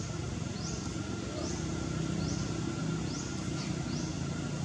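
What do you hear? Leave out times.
Outdoor forest ambience.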